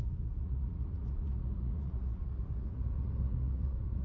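Steady low rumble of a car driving at speed, heard from inside the cabin: engine and road noise.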